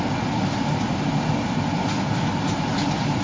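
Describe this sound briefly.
Steady rushing noise of a gas stove burner heating a clay pot of simmering broth, with scattered small pops and clicks.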